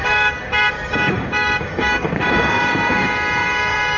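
Car horns honking in jammed traffic: several short toots, then one long held blast from about two and a half seconds in. A firework bang comes through about two seconds in.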